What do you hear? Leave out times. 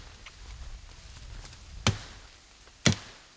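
Machete blade chopping into a green sapling trunk.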